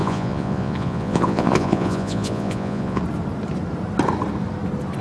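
Tennis rally on a hard court: sharp pops of the racket strings striking the ball, with the ball's bounces, coming right at the start, in a cluster about one and a half seconds in, and once more about four seconds in, over a steady arena hum.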